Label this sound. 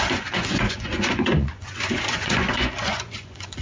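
paper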